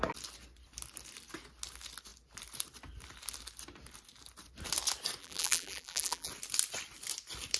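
Crunchy textured slime being stretched and squeezed by hand, giving off dense crackling and popping as its bubbles burst. The crunches come thickest near the end.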